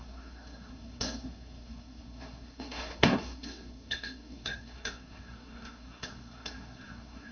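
Metal spoon clinking against a ceramic mug as tea is stirred and spooned: a string of separate light clinks, the loudest about three seconds in.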